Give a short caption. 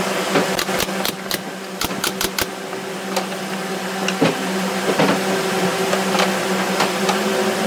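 Pneumatic nail gun firing nails into pine pallet slats: sharp cracks, some one at a time and some in quick runs of several, about two dozen in all. A steady low hum runs underneath.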